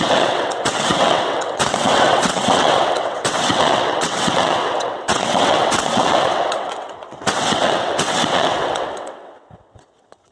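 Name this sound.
shotgun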